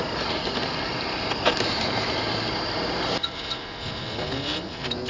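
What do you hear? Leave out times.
Handheld gas torch burning with a steady hiss as it heats an old lead battery terminal to melt it off the cable ends.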